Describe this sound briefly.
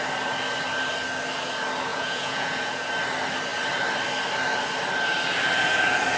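Hand-held hair dryer blowing hot air to dry fresh white acrylic paint on an MDF piece.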